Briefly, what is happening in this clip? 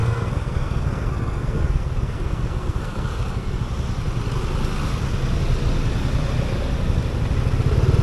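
Motor scooter engine running steadily under the rider.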